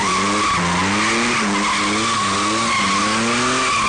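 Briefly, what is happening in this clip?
BMW E30 drift car's engine revving up and down over and over as it slides through the corners.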